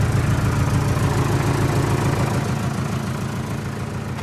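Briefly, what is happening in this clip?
Mitsubishi Canter truck engine idling with a steady, even low rumble.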